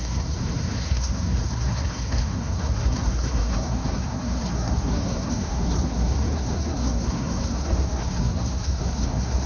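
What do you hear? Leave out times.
Fuel pouring steadily from a gas can's spout into a lawn mower's plastic fuel tank.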